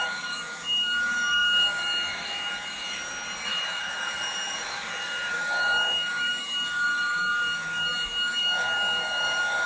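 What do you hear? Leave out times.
Raycop Omni Air UV+ cordless stick vacuum running on carpet: a steady high-pitched motor whine, with a rushing sound that swells and fades as the floor head is pushed and pulled over the carpet.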